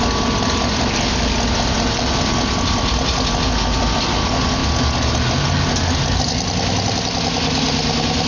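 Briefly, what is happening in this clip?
Engine of an old 1950s pickup truck running steadily at idle.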